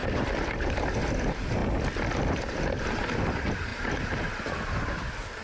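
Mountain bike riding down a dirt trail: wind buffeting the microphone over the rumble of tyres on dirt, with the bike clattering and rattling over bumps. The noise dies down near the end.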